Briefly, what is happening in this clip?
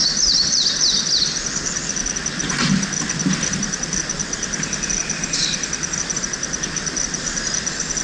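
Insects trilling steadily at a high pitch.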